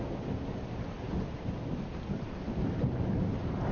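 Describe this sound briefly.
Heavy rain pouring down in a thunderstorm, a steady roar with a deep low rumble in its loud stretches.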